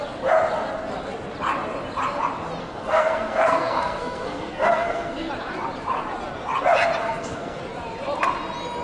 C. Mayor, San Sebastián, Gipuzkoa, Espagne - in front of the cathedral
in front of the cathedral
Captation : ZOOM H6